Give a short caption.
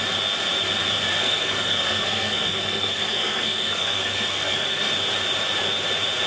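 FEIN KBM 50 Auto magnetic core drill running steadily under load as its 50 mm annular cutter bores through steel under automatic stepper-motor feed. It gives a constant high whine.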